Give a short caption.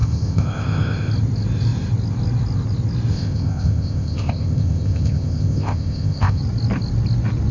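Crickets chirping in fast, regular pulses over a steady low hum, with a few sharp clicks scattered through.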